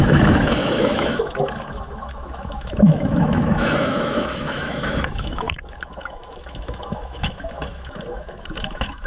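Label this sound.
water bubbles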